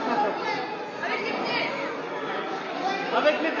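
Several voices chattering and talking over one another, with a man starting to speak French right at the end.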